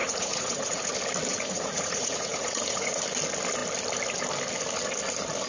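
Steady hiss of chicken curry simmering in an open aluminium pot on a gas stove, with a steel ladle clinking lightly against the pot a few times as it is stirred.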